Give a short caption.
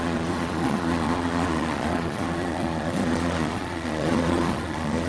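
Meatball bowl cutter running steadily, its belt-driven rotating bowl and blades chopping meat into paste.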